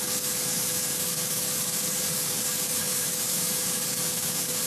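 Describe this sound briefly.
Steady hiss of a car-body paint booth, with painting robots spraying and booth air flowing, over a faint steady hum.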